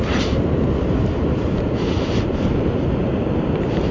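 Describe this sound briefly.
Wind buffeting the microphone, a steady low rumble, with a few brief faint scratchy sounds over it.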